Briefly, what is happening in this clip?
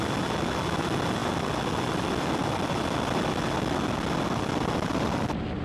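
Offshore racing catamaran running at over 150 mph, heard from a camera on its deck: a loud, steady rush of engine noise, wind and spray.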